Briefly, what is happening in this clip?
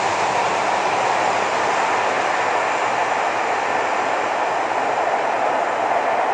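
A freight train of open coal wagons running away from the listener just after its last wagon has passed, giving a steady wheel-on-rail noise that slowly fades.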